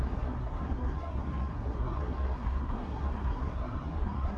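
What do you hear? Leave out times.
Steady running noise in the driver's cab of an NS ICM (Koploper) intercity train.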